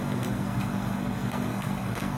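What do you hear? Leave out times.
Scattered light clicks and taps of plastic parrot toys being picked at by a green-winged macaw's beak.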